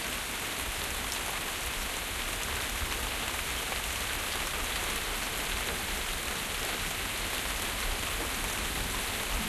Ambeo binaural, Summer rains and thunderstorm
Summer rains and thunderstorm recorded on an iPhone SE with the Sennehiser Ambeo in-ear binaural microphones. Levels normalized to 0dB.
Ambeo, field-recording, rain, Sennheiser, summer, thunder